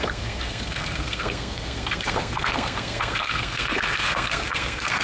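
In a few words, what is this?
water splashing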